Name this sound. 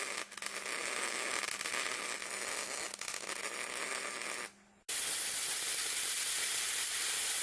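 plasma cutter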